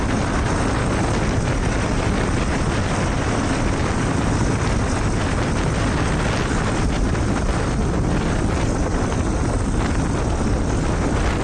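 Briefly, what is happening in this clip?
Massey Ferguson 241 DI tractor's three-cylinder diesel engine running steadily as the tractor drives along a road, with wind buffeting the microphone.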